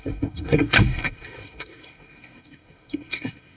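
A quick cluster of sharp knocks and clicks, two in the first moment and the loudest about half a second in, followed by a couple of faint ticks near the end.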